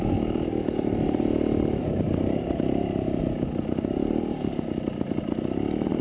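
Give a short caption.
Trials motorcycle engine running close to the microphone at low, steady revs.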